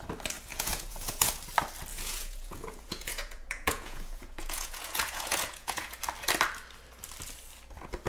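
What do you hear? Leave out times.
Foil-wrapped Panini Chronicles card packs crinkling and cardboard boxes being handled, with short tearing sounds and light knocks as packs are taken out and stacked.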